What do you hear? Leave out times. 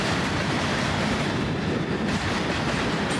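A freight train of flatcars loaded with long welded rail rolls past, its wheels running loudly on the rails.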